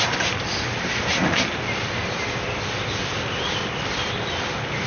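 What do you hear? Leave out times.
Hand rubbing on a spar-urethane-coated wooden table top with a pad in a gloved hand.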